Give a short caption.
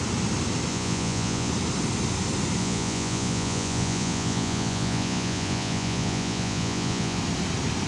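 Steady rushing of river water, the continuous roar of flow through a dam's sluice gates, even and unbroken throughout.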